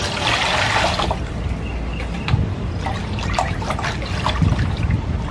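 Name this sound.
water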